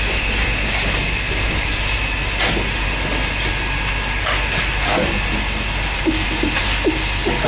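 Steady hiss, with a few scrapes in the middle and then a run of short knocks about every half second near the end, from a worker's long-handled shovel working a bare concrete floor.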